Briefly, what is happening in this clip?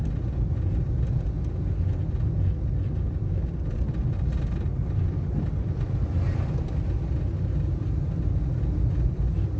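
Nissan March (Micra) driving, heard from inside the cabin: a steady low rumble of engine and road noise that barely changes.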